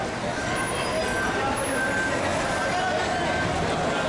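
Busy street noise around idling minibus taxis, with several people's voices talking over the traffic.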